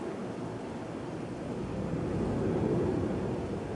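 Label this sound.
cordless drill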